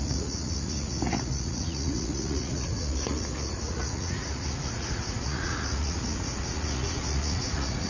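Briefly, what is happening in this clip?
Cicadas in the pine trees buzzing steadily with a fine, fast pulse, over a low rumble of road traffic.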